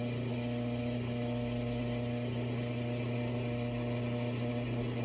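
Drill press running steadily, its electric motor giving a steady low hum.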